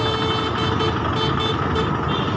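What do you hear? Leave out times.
Vehicle engine and road noise, heard while moving along a street.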